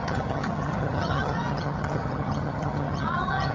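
Distant shouts of girls calling on a soccer pitch, twice, over steady outdoor background noise, with a single soft knock about two seconds in.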